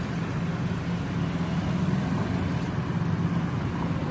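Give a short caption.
Road traffic crossing railway tracks: the steady hum of engines from minivans, a car and motorcycles driving slowly over the crossing.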